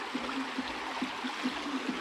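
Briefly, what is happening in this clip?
Shallow creek running over rocks and stones, a steady rush and babble of water.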